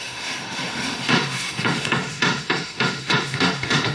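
Metal hair clipper blade being sharpened in small circles on wet 1500-grit sandpaper. A faint rubbing comes first; from about a second in, a quick uneven series of sharp scraping strokes follows, about three a second.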